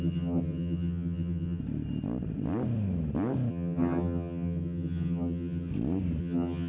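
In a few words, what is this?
motorcycle exhaust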